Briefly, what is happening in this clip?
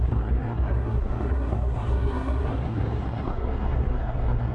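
City street traffic: a steady low rumble with a constant hum, and faint voices of people in the street.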